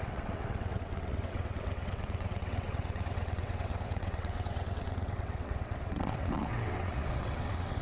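2013 Harley-Davidson Dyna Street Bob's 103 cubic-inch V-twin idling steadily through its factory exhaust, a low, even pulsing beat that runs fairly quiet.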